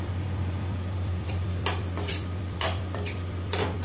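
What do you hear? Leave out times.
A steel spoon stirring diced boiled potatoes in a metal kadhai: repeated clinks and scrapes against the pan's sides and bottom.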